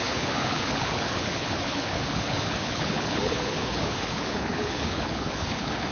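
Fountain water falling and splashing down a stone cone, a steady rushing hiss.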